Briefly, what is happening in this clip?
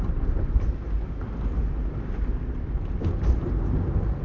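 A car driving along a street: a steady low rumble of road and engine noise.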